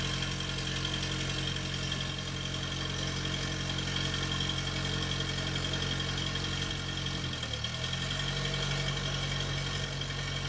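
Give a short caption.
Propane-fuelled engine of a 1994 Hyster S50FT forklift running steadily.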